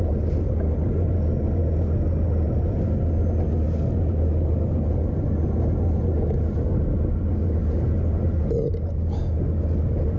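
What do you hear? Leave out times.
200 hp outboard motor running the boat under way, a steady low drone mixed with wind and water rush.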